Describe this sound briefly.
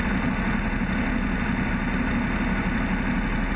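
Lola T70 Spyder's V8 racing engine heard onboard, running hard at racing speed.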